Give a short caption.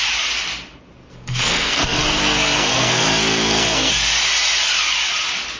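Corded electric drill boring into a wall.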